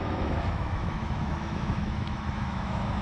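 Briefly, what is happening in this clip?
Volvo A40D articulated haul truck's diesel engine running at idle, steady throughout.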